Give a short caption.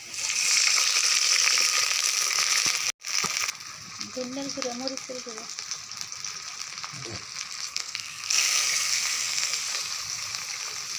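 Onions frying in hot oil in a wok over a wood-and-leaf fire.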